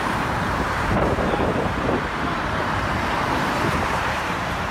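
Steady rush of road traffic passing on the Golden Gate Bridge roadway, with one short sharp sound about a second in.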